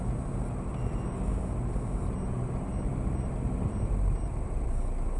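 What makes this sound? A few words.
car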